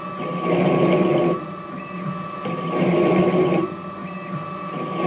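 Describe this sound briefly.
Benchtop CNC lathe (Intelitek Prolight Turning Center) cutting a thread on a steel pull stud with a single-point threading tool.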